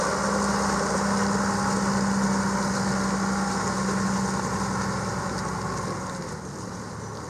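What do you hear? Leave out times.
John Deere 7220 tractor's 6.8-litre six-cylinder diesel engine running steadily, with a steady low hum through most of the stretch.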